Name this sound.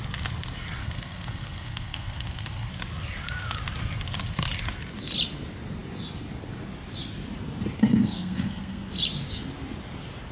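campfire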